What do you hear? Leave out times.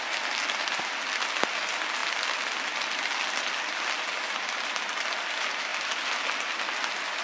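Pouring rain falling steadily on tent fabric, heard from inside the tent, with a couple of faint clicks.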